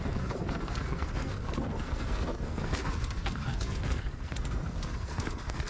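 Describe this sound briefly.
Mountain bike riding fast down a rough dirt trail: a steady low rumble of tyres on the ground, with constant clicking and clattering of the chain and frame over bumps.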